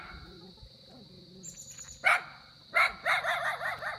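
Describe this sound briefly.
A dog barking repeatedly: a few separate barks.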